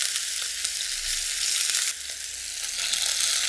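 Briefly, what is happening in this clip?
Halved tomatoes frying in hot oil.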